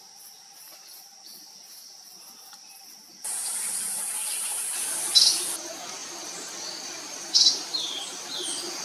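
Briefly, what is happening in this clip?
Forest ambience: insects trilling steadily at a high pitch.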